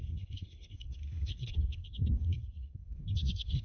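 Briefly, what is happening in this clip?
Small songbirds chirping and twittering in quick runs of high notes, on and off throughout, with gusts of wind rumbling on the microphone.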